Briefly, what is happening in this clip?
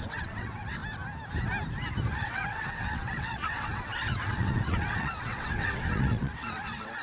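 A large mixed flock of snow geese and greater white-fronted (specklebelly) geese calling overhead: a dense, unbroken chorus of many overlapping goose calls.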